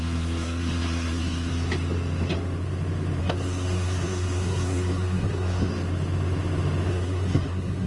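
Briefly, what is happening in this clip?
Cat 315C L excavator's diesel engine running under hydraulic load as the boom and bucket move, with a few knocks.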